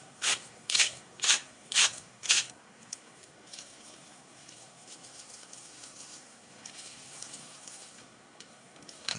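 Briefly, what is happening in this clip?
Kitchen work.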